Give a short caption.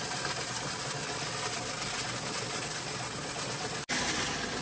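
Plastic granulator grinding red plastic runner scrap into granules, a steady, dense machine noise. The sound changes in character a few times.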